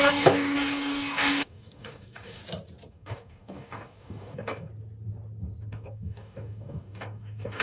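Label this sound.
oscillating multi-tool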